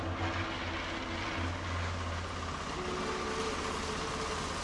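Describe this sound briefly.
Concrete mixer's engine running steadily.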